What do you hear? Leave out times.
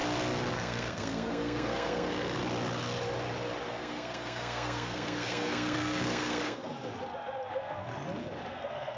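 Supercharged V8 burnout car held at high revs in a burnout, its pitch wavering as the throttle is worked, over the hiss of spinning tyres.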